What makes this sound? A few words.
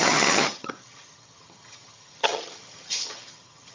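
gas torch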